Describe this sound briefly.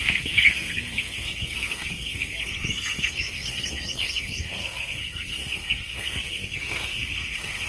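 A large flock of chickens calling all at once in a dense, steady chatter, with a few louder single calls standing out.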